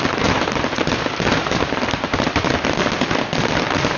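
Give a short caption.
Large fireworks display: a dense, unbroken barrage of many shells bursting together, sharp bangs and crackles overlapping with no gap.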